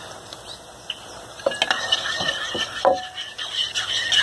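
Spoon clinking and scraping in a bowl as a still-runny slime mixture is stirred, starting about one and a half seconds in, with one sharp clink about three seconds in.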